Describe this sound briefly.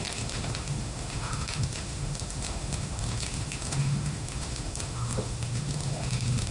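Long acrylic fingernails tapping quickly on a small round hard object: a fast, irregular run of faint clicks.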